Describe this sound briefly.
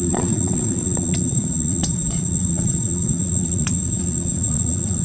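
Steady high-pitched insect drone over a low rumble.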